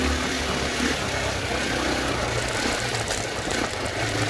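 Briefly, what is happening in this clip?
Dirt bike engine running under way, its pitch rising and falling as the throttle is opened and eased off.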